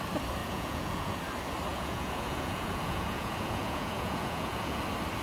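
Steady rushing of water from Ara Falls, an artificial waterfall spilling over rock ledges.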